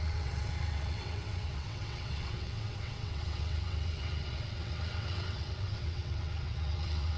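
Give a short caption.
BNSF diesel-electric freight locomotive going by with its train, its engine a deep steady drone.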